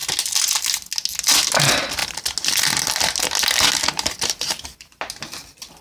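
Foil wrapper of a Yu-Gi-Oh! Legendary Duelists booster pack crinkling and tearing as it is ripped open by hand and the cards are slid out. The crackling dies away about four and a half seconds in.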